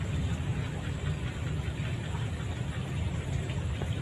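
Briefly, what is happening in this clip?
Steady outdoor ambience at a pond: a low rumble and an even high hiss, with no distinct event.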